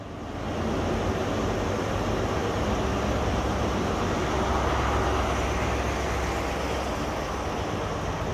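A Class 43 HST power car's diesel engine pulling away under power as it passes close by, a loud steady engine note that swells about half a second in. Near the end the train's Mark 3 coaches roll past.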